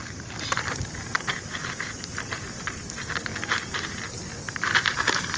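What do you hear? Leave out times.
Roasted peanuts rubbed by hand on a woven bamboo tray to loosen their papery skins: a steady stream of small dry clicks and crackles.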